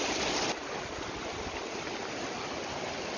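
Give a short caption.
Shallow mountain river rushing over rocks, a steady wash of water.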